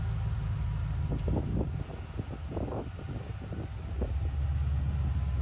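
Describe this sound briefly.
Supercharged Chevrolet C10 short-bed pickup's engine running at a loud, lumpy idle with occasional blips.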